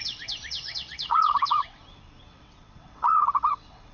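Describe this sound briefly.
Zebra dove cooing.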